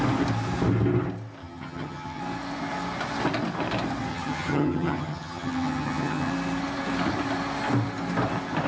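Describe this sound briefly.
Liebherr R930 crawler excavator's diesel engine and hydraulics working under load as it digs and swings, a steady engine note with a hydraulic whine that shifts in pitch as the boom and bucket move. Scattered knocks and scrapes come from the steel bucket against soil and stone.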